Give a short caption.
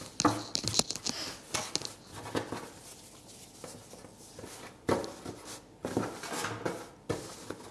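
Hands rolling and patting a strand of brioche dough on a floured stone worktop: irregular soft thumps and scuffs.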